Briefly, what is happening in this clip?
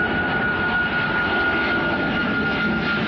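Twin Rolls-Royce Trent 800 turbofans of a Boeing 777-200ER roaring at climb power as the airliner passes overhead after takeoff.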